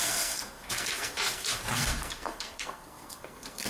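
Foil vapour-barrier tape being pulled off the roll with a tearing hiss and worked into place, with a run of short knocks and scrapes; the loudest knock comes about two seconds in.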